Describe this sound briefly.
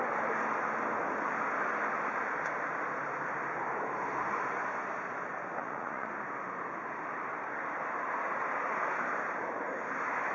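Steady rushing noise of a rail yard and the city around it, swelling gently a few times, with wind on the microphone.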